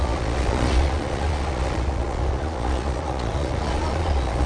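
Interior running noise of a JR East E129 series electric train: a steady, loud low rumble of wheels and running gear on the rails, without a break.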